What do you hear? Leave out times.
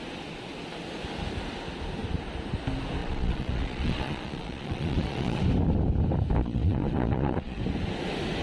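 Typhoon wind gusting in surges, rising and falling.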